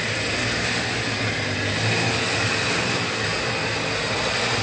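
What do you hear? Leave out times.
Model BB 305 diesel locomotive running round the layout with its train of wagons: a steady mechanical hum of its small motor and wheels on the track.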